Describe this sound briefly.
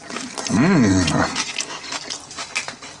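Chewing a mouthful of döner in toasted flatbread.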